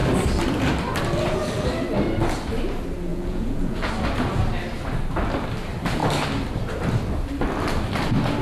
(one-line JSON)
{"title": "vianden, castle, wooden floor", "date": "2011-08-09 21:28:00", "description": "In the upper level of the castle. The sound of the wooden floor as the visitors move around on it.\nVianden, Schloss, Holzboden\nIm Obergeschoss des Schlosses. Das Geräusch des alten Holzbodens, auf dem die Besucher laufen.\nVianden, château, sol en parquet\nAu premier étage du château. Le bruit du parquet en bois sur lequel se déplacent les visiteurs.\nProject - Klangraum Our - topographic field recordings, sound objects and social ambiences", "latitude": "49.94", "longitude": "6.20", "altitude": "291", "timezone": "Europe/Luxembourg"}